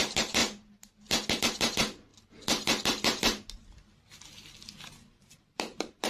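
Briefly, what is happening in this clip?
A paper-and-foil candy wrapper being torn open and crinkled by hand, in short bursts of sharp crackling tears with brief pauses between them.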